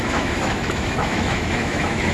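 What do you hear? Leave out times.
Steady low rumble of escalator machinery and station ventilation in a large underground hall.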